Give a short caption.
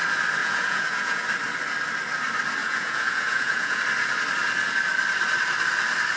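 Model railway train running on the track.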